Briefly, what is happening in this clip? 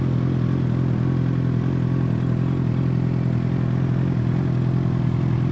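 2022 Suzuki Hayabusa's 1340 cc inline-four engine idling steadily through a full Akrapovic exhaust system.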